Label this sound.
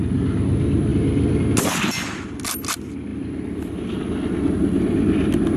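rifle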